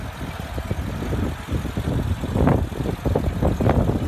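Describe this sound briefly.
1990 BMW 325i's inline-six engine idling, with an uneven low rumble that swells and fades.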